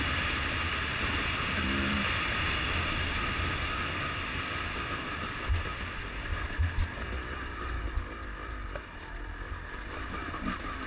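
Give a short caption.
Yamaha 250 WRZ enduro motorcycle engine running under way on a trail, its pitch rising and falling as the throttle is worked.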